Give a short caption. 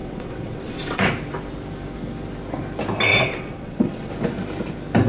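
Knocks and clatters of kitchenware being handled.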